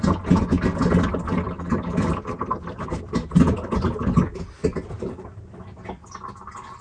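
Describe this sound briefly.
Scattered metallic clicks and knocks.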